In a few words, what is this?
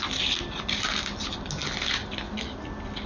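paper liner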